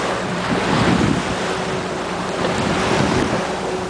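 Wind buffeting the microphone over the sound of water lapping around a boat on open sea, swelling a couple of times. A faint steady hum joins in about two seconds in.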